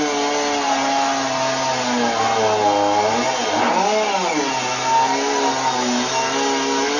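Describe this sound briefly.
Modified two-stroke competition chainsaw running hard under load, its engine pitch wavering up and down continuously as it works through the cut.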